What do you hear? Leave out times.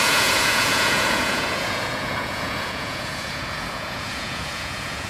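LiPo battery pack venting in thermal runaway.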